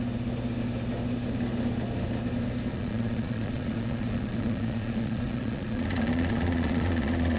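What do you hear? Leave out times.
Vertical milling machine running with a steady motor hum.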